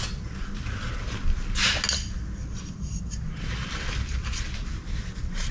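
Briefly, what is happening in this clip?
Paper towel rubbing over an aluminium intake pipe as it is wiped clean, with a couple of sharp knocks from the pipe being handled.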